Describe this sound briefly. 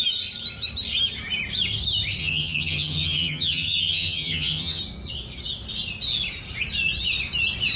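Oriental magpie-robins singing without a break: a dense stream of quick, varied chirps and whistles, several birds overlapping and answering one another.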